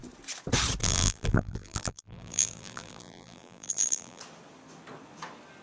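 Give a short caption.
Loud clattering and rustling of tools being rummaged on a cluttered workbench.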